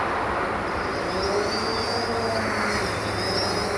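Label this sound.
diesel locomotive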